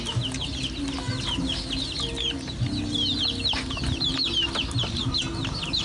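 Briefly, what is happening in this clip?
Chickens clucking in low held notes.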